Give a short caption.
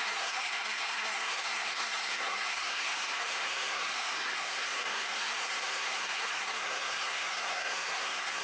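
Steam locomotive letting off a steady, loud hiss of steam, with no exhaust beat.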